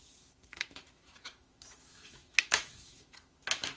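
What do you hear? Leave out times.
Scored cardstock being folded and creased by hand along its score lines, with sharp crisp snaps at irregular intervals between soft paper rustling.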